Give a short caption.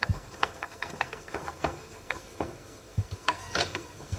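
Handling clicks, taps and scrapes from an unplugged Metabo 9-inch angle grinder as its side handle is moved over to the other side of the gear head for left-handed use. The taps are scattered and irregular.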